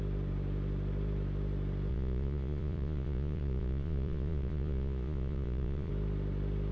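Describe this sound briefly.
Kawasaki Ninja ZX-25R's inline-four engine running at one steady, unchanging pitch, with no revving or gear changes.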